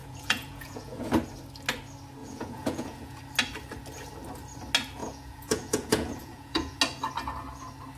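Meat, onions and spices being mixed by hand in an aluminium pressure cooker: irregular clicks and knocks against the pot, about one or two a second.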